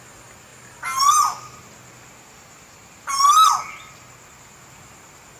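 Male Asian koel calling twice, two loud calls about two seconds apart, each rising and then falling in pitch.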